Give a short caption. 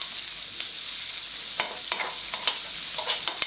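Sliced king oyster mushrooms sizzling as they fry in an open pan over high heat, with a spatula scraping and knocking against the pan at irregular moments as they are stirred.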